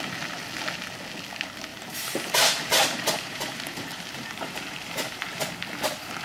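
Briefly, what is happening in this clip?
Steam traction engine under way.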